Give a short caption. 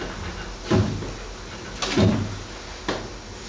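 A scattering of short knocks and bumps, about ten at uneven intervals.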